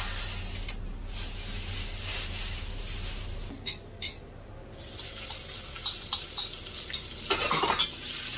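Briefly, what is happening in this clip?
Minced garlic sizzling in hot oil in a wok while a metal spatula stirs and scrapes it against the pan.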